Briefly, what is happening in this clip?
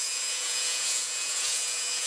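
Wet polisher (a grinder with a water feed) running under load, its 50-grit pad grinding a concrete countertop: a steady high motor whine over the gritty scraping of the abrasive on concrete.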